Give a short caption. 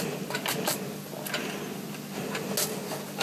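Plastic laptop bottom cover clicking and tapping against the case as it is lined up and pressed into place: about a dozen short, sharp clicks at irregular intervals over a faint steady low hum.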